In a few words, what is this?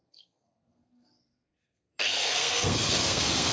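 saw and power tool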